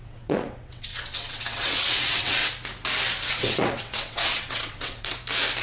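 Clear transfer tape being pulled off its roll and laid over cut vinyl, crackling and crinkling, with two dull knocks, the first about half a second in and the second near the middle.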